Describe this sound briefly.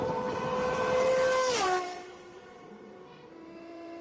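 Turismo Carretera race car passing at speed: the engine note climbs and grows louder.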